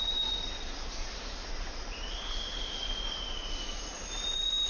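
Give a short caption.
Several songbirds singing over a steady background hiss.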